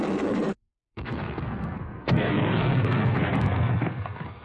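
A dense loud noise cuts off to silence under a second in. Then an explosion sound: a rumbling blast jumps up sharply about two seconds in, holds loud for under two seconds and dies away near the end.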